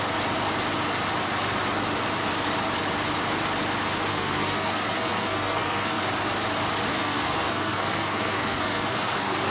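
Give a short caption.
The 18 HP diesel engine driving a multi-blade plastic and paper grinder, running steadily at a constant speed with no change in pitch or load.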